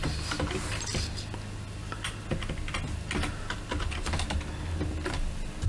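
Typing on a computer keyboard: faint, irregular keystrokes.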